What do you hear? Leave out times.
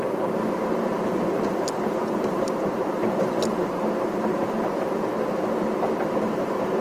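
Steady engine and road noise of a vehicle being driven, with a few faint clicks.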